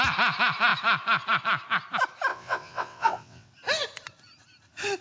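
A man laughing hard in a fast, even run of "ha-ha" pulses that slows and dies away about three seconds in, followed by one short laugh near the four-second mark.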